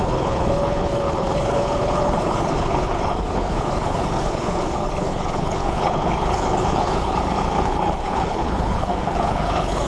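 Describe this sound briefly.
Go-kart driving laps at speed, heard from on board: a steady rumble with a whine that rises and falls in pitch as the kart speeds up and slows through the corners.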